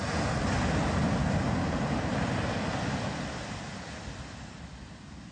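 Surf on a beach: a wave rushing in and washing up the sand, swelling quickly about half a second in and then slowly fading away.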